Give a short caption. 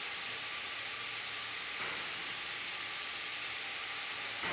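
A fully hydraulic closed-die forging hammer striking hot steel.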